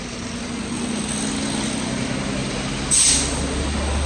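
A heavy vehicle's engine running in street traffic, its low rumble growing slowly louder, with a short sharp hiss about three seconds in.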